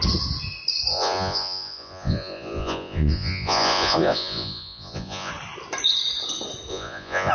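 Badminton rally: rackets strike the shuttlecock again and again as sharp echoing smacks, and sneakers squeak briefly on the wooden court floor between shots.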